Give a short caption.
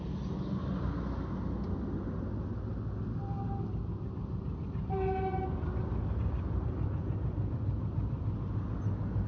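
A vehicle runs with a steady low rumble on the road.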